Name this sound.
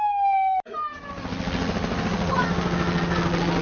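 toy siren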